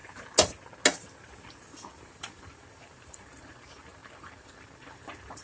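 Two sharp clicks about half a second apart near the start, then a few fainter scattered ticks over a quiet background.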